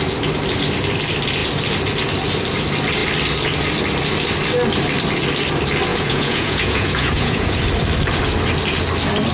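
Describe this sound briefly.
Food frying in oil in a stainless steel pot on an induction cooktop: a steady sizzle with fine crackling.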